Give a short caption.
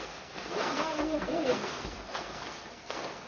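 Nylon camouflage fabric of a pop-up hunting blind rustling and crinkling in irregular bursts as it is unfolded and shaken out by hand, with a little low talk in between.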